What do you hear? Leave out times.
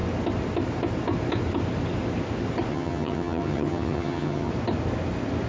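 About fifteen sharp, irregularly spaced hammer knocks, some in quick pairs, from a hand tool striking at the base of a marine engine as it is fitted. Under them a boat's inboard engine drones steadily.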